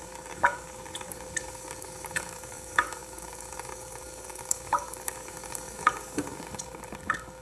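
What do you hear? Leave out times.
A thin stream of water running from a kitchen faucet into a stainless steel sink, a steady light hiss broken by irregular sharp plinks, with a faint steady tone underneath.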